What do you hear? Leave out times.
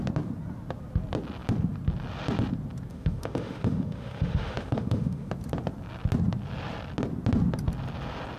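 Aerial firework shells bursting in quick succession over open water.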